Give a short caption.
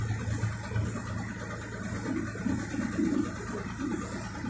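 Excursion boat under way: its engine running with a steady low hum while water rushes and splashes along the hull.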